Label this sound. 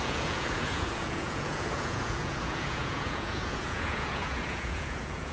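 traffic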